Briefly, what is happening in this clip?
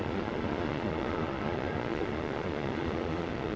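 A freight train rolling past.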